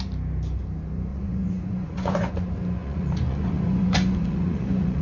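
A few scattered clicks and knocks from hands handling a plastic-bodied rotary hammer and its chuck: a small cluster about two seconds in and a sharp click about four seconds in. A steady low hum runs underneath.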